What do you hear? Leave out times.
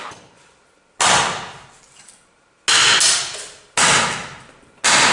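A restored axe chopping thin sticks and branches on a wooden chopping block.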